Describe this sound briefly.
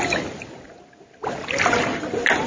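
Pond water sloshing and splashing as a large metal basin is pushed and dipped through it while wading, with a few sharp knocks.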